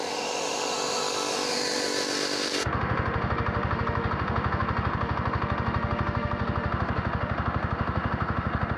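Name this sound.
tractor engine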